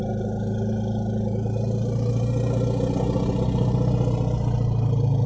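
An elephant's long, low rumble, held steady and swelling slightly near the middle.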